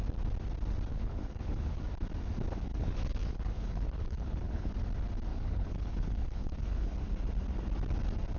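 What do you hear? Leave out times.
Isuzu Elf minibus driving at speed on a highway: a loud, steady low rumble of engine, tyres and wind, with wind buffeting the microphone.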